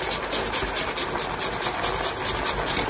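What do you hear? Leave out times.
Fresh ginger root grated on a metal hand grater: quick, regular rasping strokes of the root across the blades.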